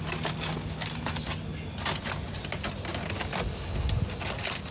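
Metal tongs clicking and scraping against crinkling aluminum foil wrapped around a piece of smoked meat, in irregular sharp clicks and rustles. A low steady hum runs under the first second and a half.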